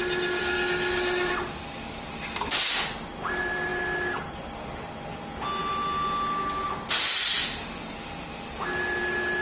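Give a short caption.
A CNC router's automatic tool changer runs two identical tool-change cycles. The axis and carousel drive motors give steady electric whines as they move, broken by four loud, short hisses of compressed air from the ATC spindle's pneumatic drawbar releasing and clamping tool holders.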